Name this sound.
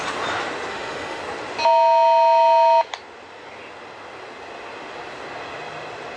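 freight train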